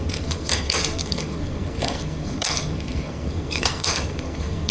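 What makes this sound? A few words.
scissors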